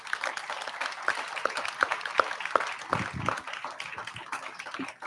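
Applause: many hands clapping at once in a dense patter that thins out near the end.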